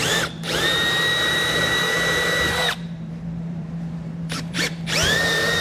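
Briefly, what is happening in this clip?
Cordless Milwaukee Fuel drill with a 5/16-inch bit enlarging the license plate mounting holes. It gives a few short trigger pulses.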